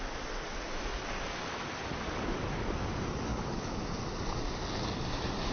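Steady rush of ocean surf with wind on the microphone, the low rumble getting heavier about one and a half seconds in.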